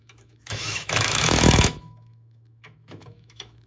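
Cordless impact wrench hammering for about a second, short then longer, as it runs the 9/16 nut up the golf cart's rear leaf-spring shackle bolt. The tightening shackle plate draws the new bushing onto its sleeve.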